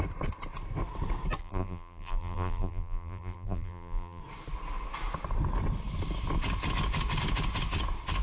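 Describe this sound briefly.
Airsoft gunfire: scattered sharp shots and clicks.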